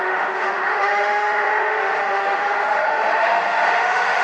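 A pack of Legends race cars running together around the oval, several engines' notes overlapping, with the pitch climbing slightly in the second half as the field comes up to speed for the green flag.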